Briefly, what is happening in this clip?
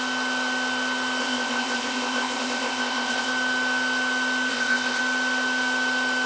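A Colorado Bee Vac bee vacuum's motor running steadily with a constant hum, its hose sucking up honeybees from an exposed comb.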